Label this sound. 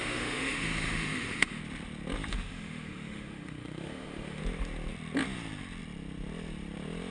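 dirt bike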